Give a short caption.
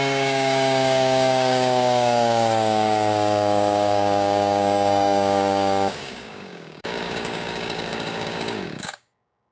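Echo CS-501P 50cc two-stroke chainsaw engine running on a chainsaw dyno. It idles.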